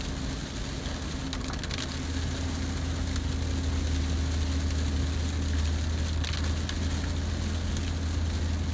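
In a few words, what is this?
car interior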